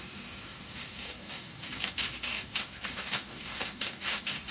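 Scissors snipping through paper: a quick run of faint, short snips, one after another.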